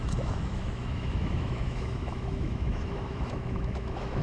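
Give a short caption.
Boat motor running steadily at trolling speed, with wind buffeting the microphone and water washing along the hull.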